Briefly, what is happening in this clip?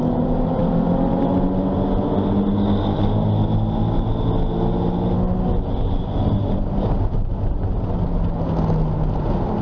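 Nissan 370Z's 3.7-litre VQ V6 engine under hard acceleration, heard from inside the cabin.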